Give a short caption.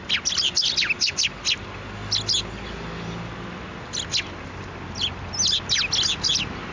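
Eurasian tree sparrows chirping.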